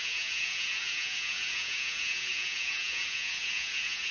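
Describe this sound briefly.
Raze freehub on a Thrill Vanquish Elite rear wheel freewheeling on a stand: its pawls click so fast that the ratcheting merges into a steady buzz.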